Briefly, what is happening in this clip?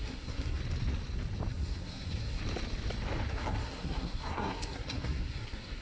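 Mountain bike ridden over a rough dirt singletrack trail.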